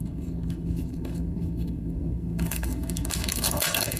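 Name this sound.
card pack wrapper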